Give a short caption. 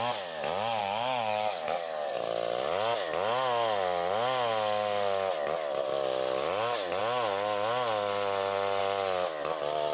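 Large STIHL two-stroke chainsaw ripping lengthwise through a coconut palm trunk, running flat out under load. Its pitch rises and falls over and over as the chain bites and frees in the cut.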